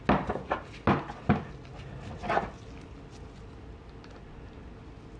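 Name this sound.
brake master cylinder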